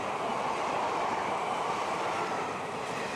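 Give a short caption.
Coaches of a passenger express train running past close by at speed, the wheels clattering in a steady rhythm over the rail joints.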